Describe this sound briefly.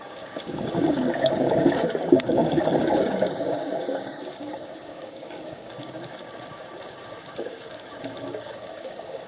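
Scuba diver's breathing through a regulator.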